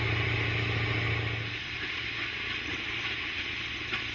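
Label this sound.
track tamping machine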